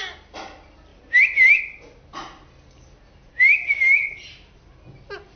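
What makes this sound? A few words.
whistle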